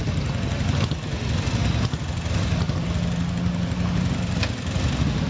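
Classic motorcycle engine running at idle close by, a steady low beat with a held low tone through the middle and a few light knocks.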